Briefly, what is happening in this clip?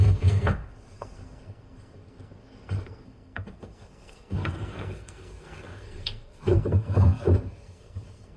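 Wooden block and hand tools knocked and set down on a wooden workbench.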